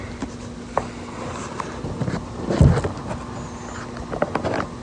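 Handling noise from a camera being moved and set down on a cloth-covered table: scattered light scrapes and taps, with one sharp thump a little under three seconds in.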